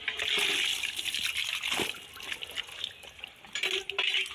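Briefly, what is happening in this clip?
Water splashing as a wet, fire-singed goat skin is rubbed, squeezed and slapped on a wet brick floor while it is washed by hand.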